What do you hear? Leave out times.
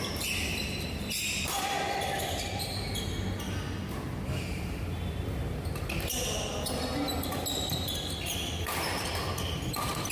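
Badminton doubles rally: sharp cracks of rackets striking the shuttlecock at an irregular pace, mixed with short squeaks of court shoes on the vinyl court mat, echoing in a large hall.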